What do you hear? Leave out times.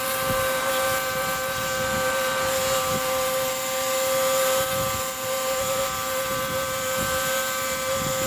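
Ryobi electric pressure washer running under load: a steady motor and pump whine over the hiss of the spray on the pavers.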